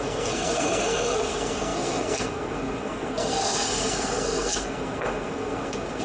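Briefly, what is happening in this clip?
A hardened metal point scratching layout lines along the layout-fluid-coated face of a mild steel bar, in about three long scraping strokes with a few light clicks between them.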